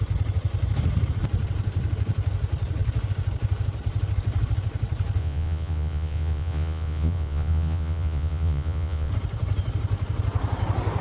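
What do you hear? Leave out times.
Steady low rumble of an idling vehicle engine.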